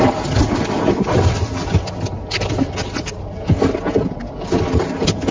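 Packaging being handled: plastic bags crinkling and cardboard rustling, with light, irregular knocks as items are lifted out of a cardboard box.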